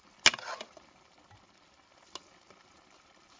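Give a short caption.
A metal ladle knocking against cooking pots.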